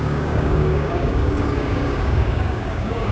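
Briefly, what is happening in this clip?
Small motor scooter engine running, growing steadily louder as it rides up through an arched passage.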